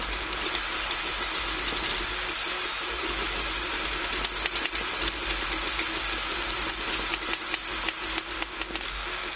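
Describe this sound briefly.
RigidBot 3D printer printing.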